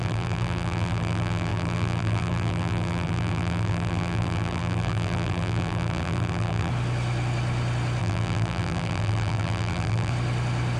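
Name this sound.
tractor engine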